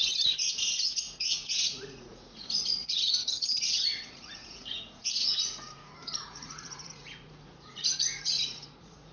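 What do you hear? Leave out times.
A flock of caged budgerigars chirping and chattering rapidly and continuously, with a few short lulls.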